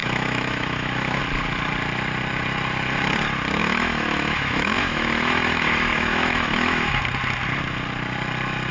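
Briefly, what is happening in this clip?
KTM dirt bike engine running, its pitch rising and falling repeatedly as the throttle is opened and closed over a rough trail, under a steady rushing noise.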